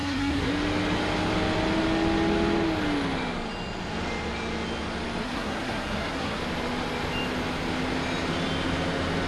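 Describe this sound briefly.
Bus engine and road noise heard from inside the moving bus.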